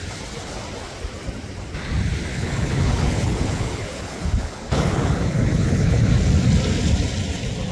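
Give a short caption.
Sea waves breaking and washing over a pebble beach, with wind buffeting the microphone.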